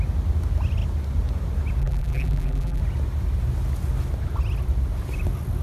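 Muscovy ducklings peeping, short high calls every half second or so with gaps, over a steady low rumble.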